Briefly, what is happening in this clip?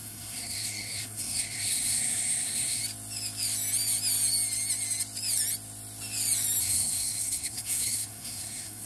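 Electric podiatry nail drill grinding down a thick toenail with a rotary burr. A steady motor hum runs under a high whine whose pitch dips and recovers as the burr bites into the nail.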